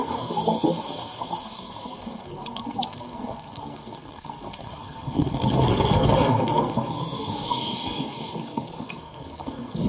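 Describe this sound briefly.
Scuba diver breathing through a regulator underwater.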